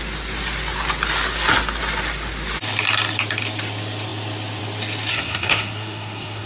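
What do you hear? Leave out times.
A few light clicks and taps from seasoning containers being handled over a cast-iron skillet of cooking mushrooms, over a steady hiss.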